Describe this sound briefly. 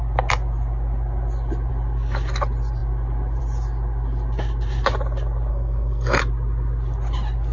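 Small lock covers being handled, giving four short sharp clicks and taps.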